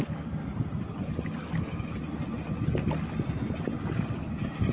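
Wind buffeting the microphone: an uneven low rumble, with a few faint knocks.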